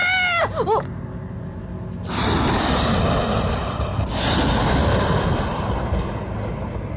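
A boy's held scream, which breaks off within the first second. Then a deep rumbling noise with a hiss over it rises and falls in three swells, heard with lightning over a mountain landscape, fitting a thunder rumble.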